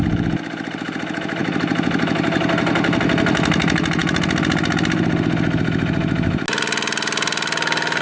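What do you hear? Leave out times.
Single-cylinder diesel engine of a two-wheel walking tractor running hard under load as it drags a laden trailer through mud.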